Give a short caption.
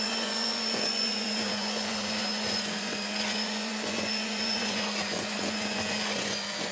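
Electric hand mixer running steadily at one speed, its beaters working a thick, crumbly almond-flour dough in a plastic bowl, with a few light clicks.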